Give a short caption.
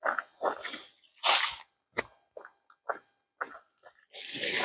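Polyester tent groundsheet rustling and flapping in bursts as it is shaken out and spread flat, with short crunching footsteps on gravel between.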